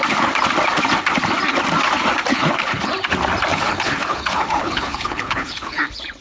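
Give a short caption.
A flock of domestic ducks and geese quacking and calling, mixed with water splashing as a Jack Russell terrier paws and digs in a tub of muddy water.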